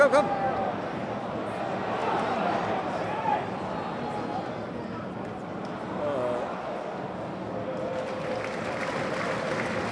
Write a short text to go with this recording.
Chanting Football Fans at the Match Cologne vs. Bochum (2:0)